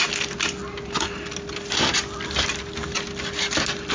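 Chef's knife slicing through a roasted tri-tip that sits on aluminium foil: a run of irregular short scrapes and foil crinkles, over a faint steady hum.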